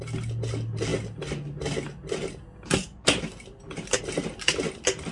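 Industrial lockstitch sewing machine with a zip foot stitching slowly along a dress zip: a run of needle-stroke clicks at about four a second, over a low motor hum in the first couple of seconds, with the loudest clacks about three seconds in.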